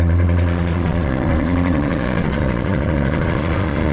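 Scania R650's V8 diesel running loud with its exhaust flap open, a deep steady rumble heard from inside the cab as the truck drives through an underpass.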